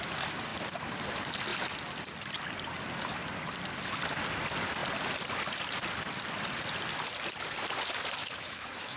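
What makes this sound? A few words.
water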